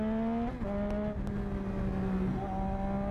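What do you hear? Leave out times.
Triumph Street Triple 675's inline three-cylinder engine, with an aftermarket SC-Project exhaust, pulling under way. Its pitch climbs and drops sharply several times as it shifts up through the gears.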